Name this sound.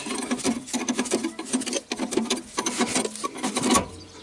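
hand tools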